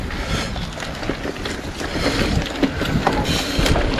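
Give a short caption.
Mountain bike riding along a dirt trail: a steady low rumble of tyres and wind on the microphone, with scattered clicks and rattles from the bike over rough ground.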